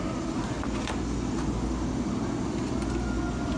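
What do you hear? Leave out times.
A plastic meal box is handled at a refrigerated food display case over a steady low hum.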